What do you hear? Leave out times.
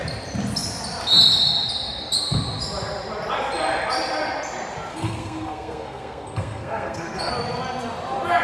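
Basketball game in a large echoing gym: a ball bouncing on the hardwood court amid the scattered calls and chatter of players and spectators.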